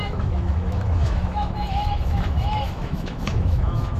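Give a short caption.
Scattered voices of spectators and players at a softball game, short bits of talk and calls, over a steady low rumble of wind on the microphone, with a few faint clicks.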